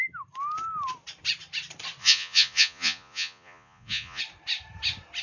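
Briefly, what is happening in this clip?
A group of white-breasted woodswallows calling in fast runs of harsh, squawking notes, with lower whistled notes that rise and fall mixed in.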